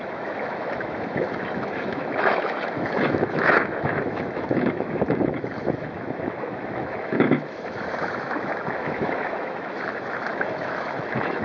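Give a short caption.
Water rushing along and slapping against the hull of a wooden sailing kayak driven fast through choppy water by strong, gusty wind.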